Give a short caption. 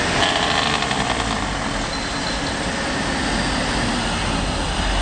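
Diesel engines of heavy-haul tractor trucks running as the convoy rolls slowly past, a steady low rumble.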